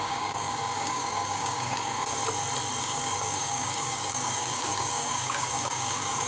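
KitchenAid Artisan stand mixer switched on and running steadily, its flat beater mixing cake batter in the steel bowl, with a few faint ticks.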